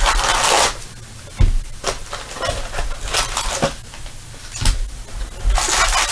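Foil trading-card packs and a cardboard hobby box rustling and crinkling as they are handled, in several short bursts, the loudest near the start and near the end, with a soft knock about one and a half seconds in.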